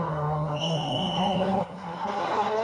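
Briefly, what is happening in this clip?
Rally cars at full speed on a gravel stage, their turbocharged engines rising and falling in pitch through repeated gear changes and throttle lifts. A few short high whistles cut in now and then.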